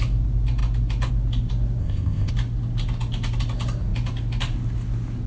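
Typing on a computer keyboard: quick, irregular key clicks, some in fast runs, over a low steady hum.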